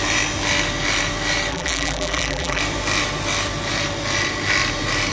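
Electric AC vacuum pump running steadily while evacuating the truck's air-conditioning system, a motor hum with a rasping pulse repeating a few times a second. A brief sharper clack near the end.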